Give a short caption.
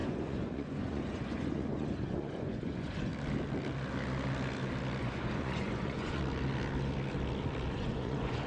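A formation of Piper Cub light planes on a low pass, their propeller engines droning together in a dense overlapping hum that slowly fades as they fly off into the distance.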